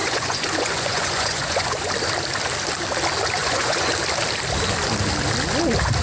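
Small stream water running steadily, with light rustling and ticks from handling in the grass; a brief louder low sound near the end.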